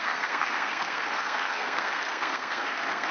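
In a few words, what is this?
audience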